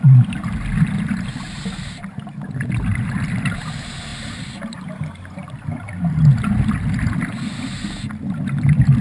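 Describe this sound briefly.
Scuba divers' exhaled regulator bubbles heard underwater.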